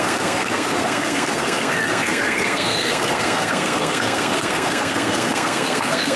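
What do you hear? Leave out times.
Steady rush of a flowing stream with birds chirping over it.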